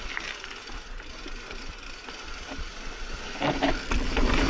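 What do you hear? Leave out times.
Mountain bike riding down steep rock slabs: tyres rolling on rock.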